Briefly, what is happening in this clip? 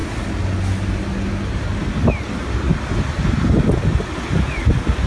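Street traffic noise.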